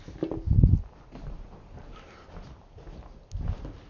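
Footsteps on a hard floor: a low thud about a second in and another near the end.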